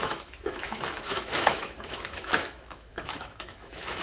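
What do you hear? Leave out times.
Plastic packaging crinkling and rustling in irregular bursts, with scattered clicks, as small items are handled and unwrapped.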